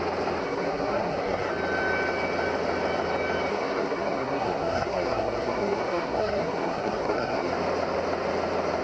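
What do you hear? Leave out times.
Sulzer 12LDA28 diesel engine of a CFR class 060-DA locomotive hauling a freight train, running with a steady, loud rumble and a low hum.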